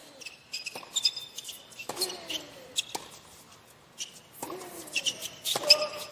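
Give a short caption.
A tennis rally on a hard court.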